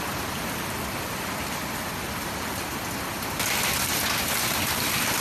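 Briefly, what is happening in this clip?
Heavy rain pouring steadily.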